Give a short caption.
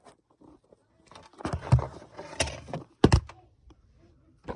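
Handling noise from a phone camera being set up.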